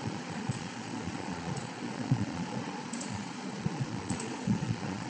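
Computer mouse clicking about once a second, some of them double clicks, over a steady background hum of fan or room noise.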